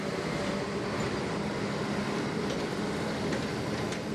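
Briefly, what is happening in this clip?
Passenger train cars rolling slowly past.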